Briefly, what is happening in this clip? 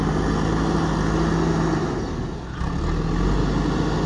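Diesel engine of a JCB backhoe loader running steadily as it loads soil with its front bucket, its pitch and loudness rising and falling with the work, with a tractor engine also running.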